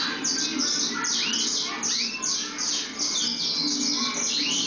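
Caged saffron finches (canário-da-terra) chirping: a quick, continuous run of sharp chirps, each falling in pitch, several overlapping at once.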